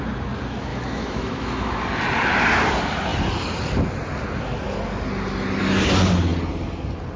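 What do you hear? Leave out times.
Road traffic on a multi-lane highway: cars passing one after another, each swelling and fading with engine and tyre noise, about five passes.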